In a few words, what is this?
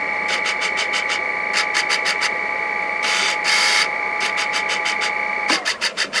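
machine whine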